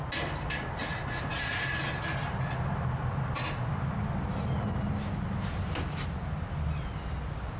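Metal parts of a Char-Broil Big Easy oil-less fryer being handled, giving a few sharp clinks over a steady low rumble that fades out near the end.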